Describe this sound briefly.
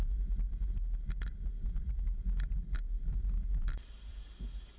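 Aluminum boat running at speed under outboard power: a loud, steady low rumble of motor and hull with wind on the microphone, peppered with sharp knocks as the hull slaps the water.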